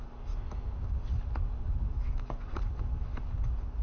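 Lenormand cards being picked from a fanned-out deck and turned face up on a fabric bedspread. Light irregular clicks and slides of card stock sound over soft handling bumps.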